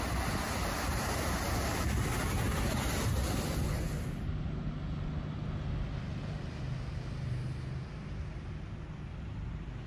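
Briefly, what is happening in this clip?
Wind rushing over the microphone with a gusty low rumble.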